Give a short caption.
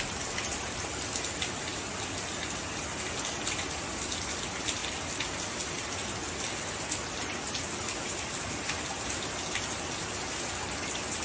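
Steady rain falling: an even hiss with many small, scattered drop ticks.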